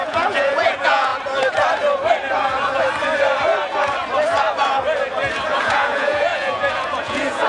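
A large group of people chanting and calling out together as they jog and march, many voices overlapping without a break.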